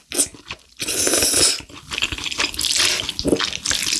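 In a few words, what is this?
eating noodles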